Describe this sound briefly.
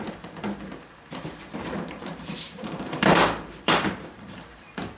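Hard plastic cabinet panels knocking and clattering as they are handled and laid in place.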